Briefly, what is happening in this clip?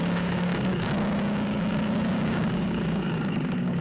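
Honda CRF250L's single-cylinder four-stroke engine running under way, its pitch rising and falling with the throttle.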